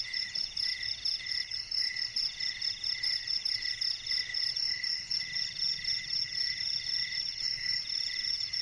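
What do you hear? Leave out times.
A chorus of night insects, crickets among them, calling steadily. Several calls overlap.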